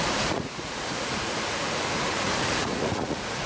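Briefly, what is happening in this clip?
Hurricane-force wind and driving rain, a dense, unbroken rush, with the gusts buffeting the microphone.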